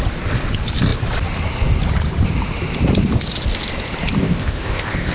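Wind buffeting the microphone in uneven gusts, a low rumble, with a few light clicks of handling scattered through it.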